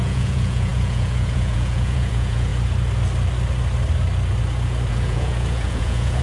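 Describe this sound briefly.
Supercar engines one after another.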